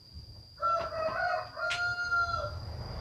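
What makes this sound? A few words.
rooster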